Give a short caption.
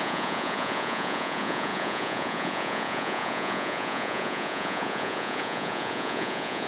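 River in flood after heavy rain, fast brown water rushing steadily past branches caught in the current.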